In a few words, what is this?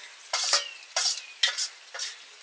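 utensil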